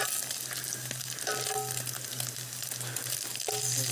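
Bacon sizzling in hot grease in a large cast iron skillet over a campfire, with a steady crackle and frequent small sharp pops.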